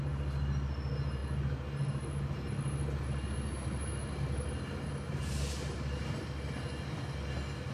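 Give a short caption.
Metrolink commuter train going by.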